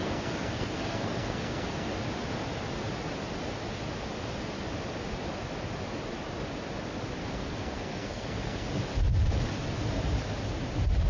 Soundscapes > Nature
2025 09 11 00h00 Foret dominale de Detain-Gergueil - Omni mode h2n Q4
Subject : Ambience recording of the Foret dominale de Detain-Gergueil using a zoom H2n in 4channel surround mode. Here combing the sounds into 2 channels in post. Date YMD : 2025 September 11 at 00:00 Location : Gergueil 21410 Bourgogne-Franche-Comte Côte-d'Or France Hardware : Zoom H2n. With a freezer bag to protect it against rain and a sock over it for a wind-cover. Mounted up a tree on a Small rig magic arm. Weather : Processing : Trimmed and normalised in Audacity, mixed the front L/R and back L/R into this "surround" recording. Notes : Tips : Multiple other recordings throughout the night.